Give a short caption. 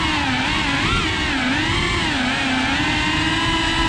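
A 3.5-inch cinewhoop FPV drone's motors and ducted propellers whining, the pitch rising and falling over and over with the throttle.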